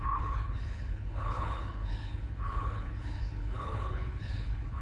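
A woman's sharp, forceful exhalations through the mouth and nose, about five of them at a steady pace of roughly one every second and a bit, one with each dumbbell snatch rep.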